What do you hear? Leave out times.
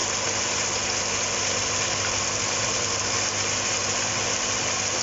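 Diced chicken frying in oil in a wok, a steady sizzling hiss, over a low steady hum.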